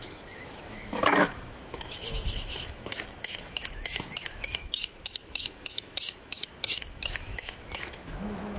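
A kitchen knife drawn in quick alternating strokes along a honing steel: a run of short metallic scrapes at about four a second, starting about one and a half seconds in and stopping near the end. A single knock comes first, about a second in.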